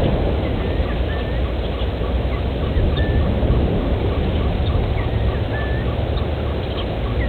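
Bush ambience with birds calling: scattered short chirping whistles over a steady call that pulses about four times a second, and a low steady rumble underneath.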